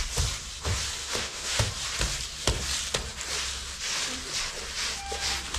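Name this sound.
scraping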